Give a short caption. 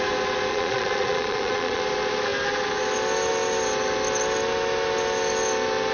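Brushless motors and propellers of a QAV250 racing quadcopter, heard from its onboard camera.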